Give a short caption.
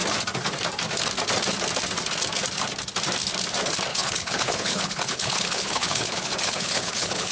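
Heavy rain and hail pelting the car's roof and windshield, heard from inside the cabin: a dense, steady rush of countless small hits that never lets up.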